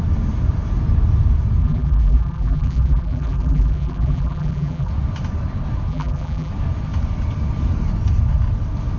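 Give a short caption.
Class 395 Javelin electric high-speed train running at speed, heard from inside the carriage as a steady low rumble with a faint constant high tone above it.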